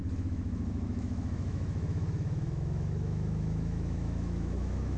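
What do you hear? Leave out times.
Kawasaki Brute Force 750 ATV's V-twin engine, ridden through mud ruts, its note rising and falling with the throttle.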